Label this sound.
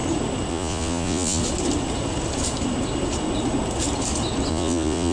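sparrow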